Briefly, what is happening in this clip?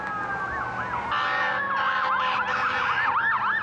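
Several emergency-vehicle sirens wailing at once, their pitches sweeping slowly up and down and overlapping. They build into a fast yelp.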